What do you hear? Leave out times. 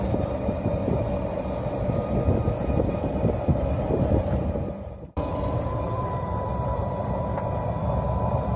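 Golf cart driving along a cart path.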